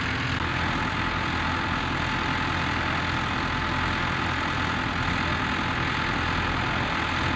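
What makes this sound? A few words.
tractor engine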